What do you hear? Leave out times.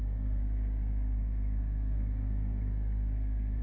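A 4x4 camper's engine running steadily while driving a gravel mountain road, with road noise.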